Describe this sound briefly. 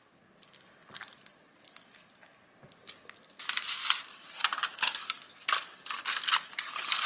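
Silicone spatula stirring and scraping thick banana muffin batter in a glass mixing bowl, with scattered clicks against the glass.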